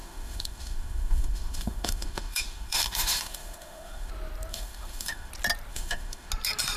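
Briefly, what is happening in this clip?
Metal tongs clicking and clinking against a metal bowl, a plate and a clay pot as cooked beef tail and onions are moved into the pot, with soft wet sounds of the food.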